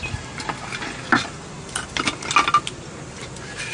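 A few sharp knocks and clicks of a stone roller against a flat stone grinding slab (sil-nora) as it is worked and handled. The loudest knock comes about a second in, with a small cluster of clicks a little later.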